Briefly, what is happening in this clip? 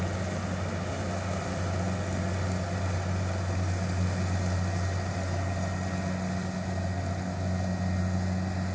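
Kubota rice combine harvester running steadily while it cuts and threshes standing rice: a constant low engine drone with the machine's mechanical noise over it.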